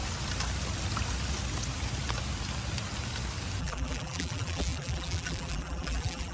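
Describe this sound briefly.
Steady rain falling, with many small drop ticks over an even hiss and a low rumble underneath.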